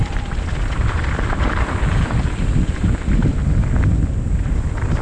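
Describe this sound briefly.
Wind buffeting the camera microphone and tyres rumbling over loose gravel as a bike rolls down a forest track.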